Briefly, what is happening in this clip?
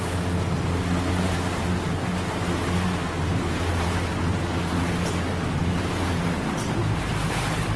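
A boat's engine running steadily under way, with wind noise on the microphone and water rushing past the hull.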